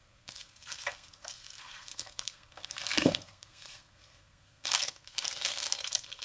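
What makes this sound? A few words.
plastic bag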